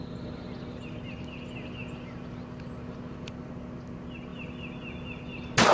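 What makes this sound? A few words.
gunshot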